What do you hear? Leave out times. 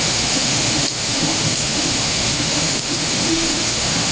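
Heavy rain pouring steadily, a dense even hiss.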